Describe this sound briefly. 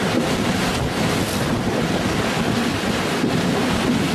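Wind buffeting the microphone over the rush of sea water along the hulls of a sailing trimaran under way, steady throughout.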